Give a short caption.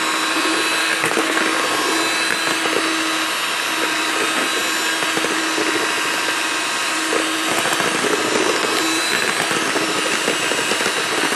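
Electric hand mixer running steadily, its twin beaters whipping egg-white meringue and cream in a bowl: a constant motor whir with a steady hum.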